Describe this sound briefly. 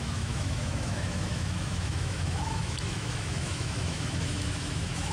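Steady outdoor background noise: an even hiss over a constant low rumble.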